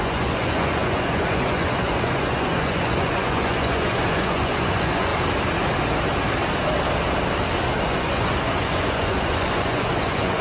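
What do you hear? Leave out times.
Glass-bottle soft-drink bottling line running: a steady, dense machine din of conveyors and filling machinery with a constant hiss.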